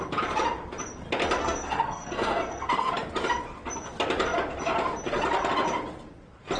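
Overhead rope hoist and ceiling pulleys lifting a rooftop tent, working in a quick run of short mechanical strokes about two a second, with a brief pause near the end before a couple more.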